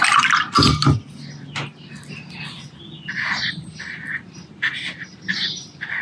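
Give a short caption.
Small birds chirping and twittering in the background, with many short calls throughout.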